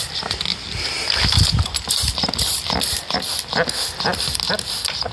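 Hand trigger spray bottle squirting liquid cleaner onto a muddy RC car chassis: a rapid, irregular series of short hissing squirts.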